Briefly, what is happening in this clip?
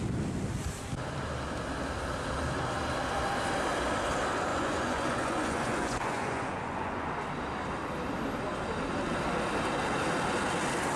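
City street traffic: cars and Toronto Transit Commission CLRV streetcars rolling past on their rails.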